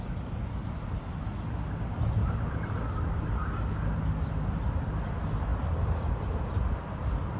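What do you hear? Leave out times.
Steady city traffic noise: a low rumble of cars and engines from nearby roads.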